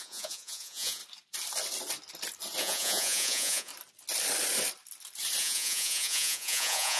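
Wrapping paper in a gift box rustling and crinkling in several spells as it is lifted and folded back by hand.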